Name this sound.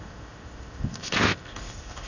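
book page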